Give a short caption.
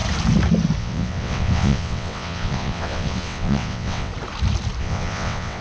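Surfski at sea under paddle: wind buffeting the microphone with a heavy rumble, water rushing past and irregular splashes as the paddle blades enter the water.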